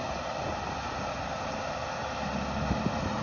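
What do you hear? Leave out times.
Tractor engine running steadily while pulling a seed drill.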